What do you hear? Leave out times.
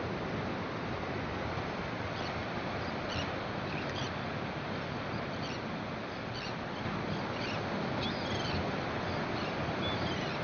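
Surf washing steadily onto a sandy beach, with birds calling over it.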